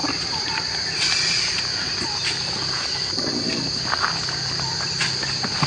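Steady high-pitched drone of insects in the forest, with a few faint rustles and footfalls.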